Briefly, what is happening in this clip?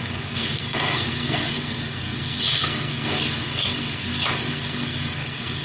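Wooden spatula stirring and scraping chopped cabbage and vegetables around a non-stick pan.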